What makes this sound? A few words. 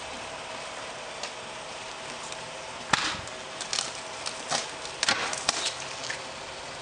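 pallet jack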